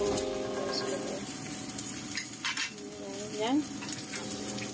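Red grouper and spring onions sizzling in hot oil in a stainless steel frying pan, a steady hiss with a few sharp clicks in the middle. A short rising squeak sounds about three and a half seconds in.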